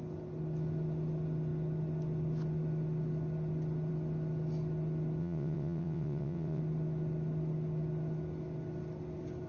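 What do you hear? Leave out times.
Steady cabin hum and whine of a jet airliner on the ground with its engines idling.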